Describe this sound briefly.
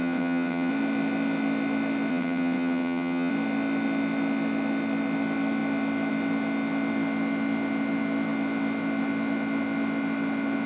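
Cabin sound of a Boeing 767-300ER's General Electric CF6 turbofan at climb power, heard from a seat beside the wing.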